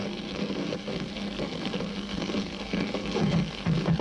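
A television on the blink giving off a steady buzzing hiss of interference, with a few soft knocks near the end.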